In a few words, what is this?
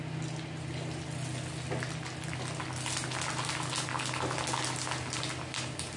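frying food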